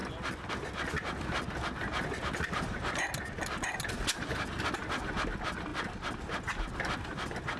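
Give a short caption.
Lauson-Lawton antique stationary gas engine running, with a steady clatter of many sharp clicks and knocks.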